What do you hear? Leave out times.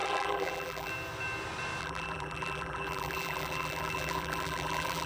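The air horn of an approaching EMD SD9043MAC diesel locomotive sounds a chord in several long blasts, with the locomotive's engine rumbling low underneath.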